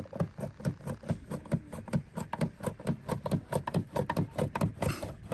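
Potato slices being cut on a handheld plastic mandoline slicer, the potato pushed rapidly back and forth over the blade in a steady run of sharp strokes, about four or five a second.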